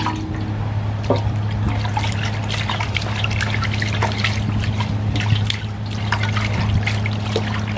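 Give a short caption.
Water sloshing and splashing in a metal basin as hands rub and scrub a raw pork leg.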